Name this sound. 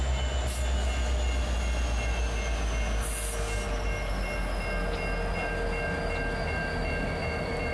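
diesel locomotive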